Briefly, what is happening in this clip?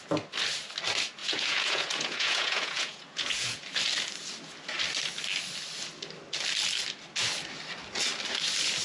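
Fabric being folded over and smoothed flat by hand: a string of irregular rustles and swishes.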